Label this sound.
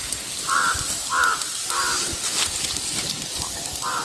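bird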